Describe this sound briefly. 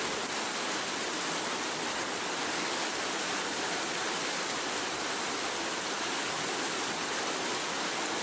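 A fast, turbulent river rushing and churning over a stone bank: a loud, steady rush of water.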